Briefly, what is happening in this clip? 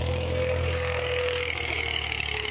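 Massey Ferguson tractor's diesel engine running steadily as it pulls a cultivator through ploughed soil, a constant low drone.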